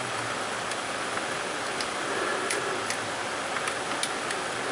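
A few faint, scattered clicks and ticks as a replacement laptop LCD panel and its metal side bracket are handled and lined up in the screen lid, over a low steady hiss.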